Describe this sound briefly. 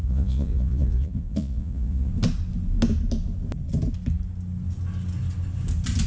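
Scattered clicks and snaps of plastic as a laptop's screen cover is pried open and taken apart by hand, over a steady low hum.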